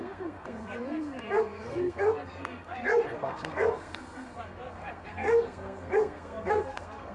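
A dog barking repeatedly, mostly in pairs of short barks, with voices talking underneath.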